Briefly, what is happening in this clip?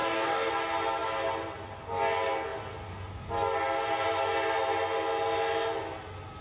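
Diesel freight locomotive's multi-chime air horn sounding two long blasts, one short and one long, the standard grade-crossing pattern, as the train approaches. After the horn, the heavy low rumble of the locomotives and double-stack container cars rolling past continues steadily.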